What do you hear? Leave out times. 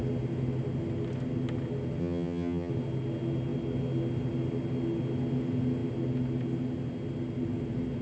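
ATR 72 turboprop engines and propellers heard from inside the cabin: a steady, loud drone with several low hums, holding at constant power with no rise or fall.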